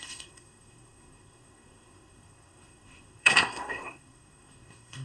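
Salt poured into a pot of water with a brief hiss, then a single loud clink of kitchenware about three and a half seconds in.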